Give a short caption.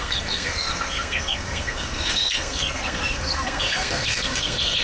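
A flock of young desi chickens peeping and cheeping continuously in short, high chirps.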